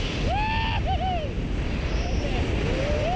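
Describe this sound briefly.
Heavy wind rush over the microphone of a tandem paraglider flying steeply banked turns, constant throughout.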